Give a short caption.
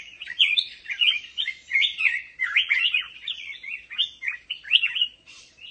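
Bulbul singing: bursts of quick, chirpy warbled phrases repeated again and again, with short pauses between runs.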